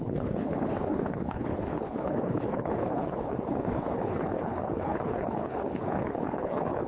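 Steady rush of air over the microphone of an onboard GoPro on a Sky Surfer RC glider in flight, with a thin high steady tone underneath.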